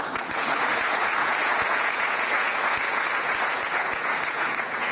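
Audience applauding, a dense steady clapping that starts suddenly and eases slightly near the end.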